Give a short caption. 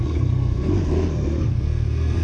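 Motocross dirt bike engine, heard from on the bike, revving up and dropping off again and again as the rider works the throttle and gears around the dirt track.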